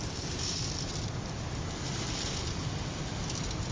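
Ocean drum tilted slowly, the beads inside rolling across the head in two faint swells that imitate waves washing in.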